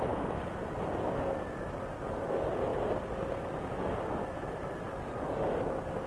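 Slow Flyer 1400 radio-controlled model plane in flight, heard through its onboard camera: wind rushing over the microphone mixed with the whine of its motor and propeller. Loud throughout, with a faint whine that wavers in pitch.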